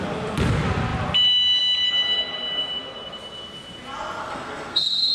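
Player voices and court noise, then a referee's whistle sounds one steady shrill note for about a second, and a second, higher whistle blast comes near the end, stopping play after a foul for a time-out.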